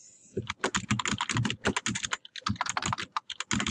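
Computer keyboard typing: a quick run of keystrokes starting about half a second in, with a brief pause near the end before a few more keys.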